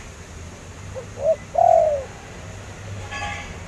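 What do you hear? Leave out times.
Spotted dove (derkuku) cooing.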